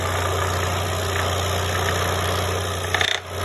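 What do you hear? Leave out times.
DeWalt 16-inch scroll saw running, its blade reciprocating with a steady low hum as it cuts into a thick wooden spoon blank. The cutting noise swells and eases as the wood is fed.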